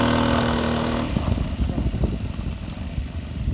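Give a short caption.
Seagull Extra 300 RC model aeroplane's engine running steadily on the ground.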